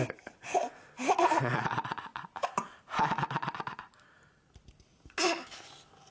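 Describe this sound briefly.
An eight-month-old baby laughing and giggling in several short bursts, some of them quick rapid-fire giggles.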